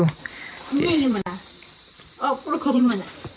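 A steady, high-pitched insect chorus, like crickets, with a few short snatches of speech over it.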